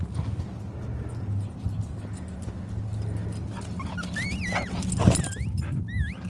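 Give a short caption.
A person making high squeaking noises with the mouth to call dogs.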